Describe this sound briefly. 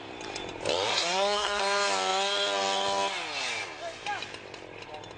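Firefighter's gas-powered saw cutting through a house's shingled roof to vent the fire. It revs up, rising in pitch, and runs at full speed in three long bursts.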